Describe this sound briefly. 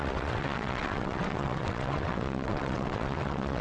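Wind buffeting the microphone of a camera on a moving bicycle: a steady, loud rumble from the rush of air while riding along a wet road.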